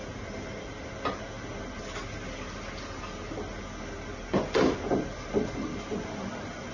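A pestle knocking in a mortar: one light knock about a second in, then a burst of loud knocks about four and a half seconds in, trailing off into a few lighter ones, over a steady background hiss.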